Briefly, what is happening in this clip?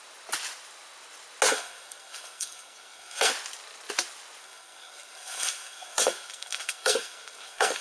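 Cold Steel Gurkha Kukri, a heavy SK-5 carbon-steel blade, chopping into a wooden log.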